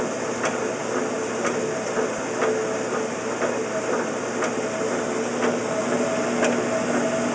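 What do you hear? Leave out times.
1969 Wards by Norge Touch n' Wash washing machine's electric motor, V-belt and transmission running during the wash cycle: a steady mechanical whir with a few held hum tones and light rapid clicking.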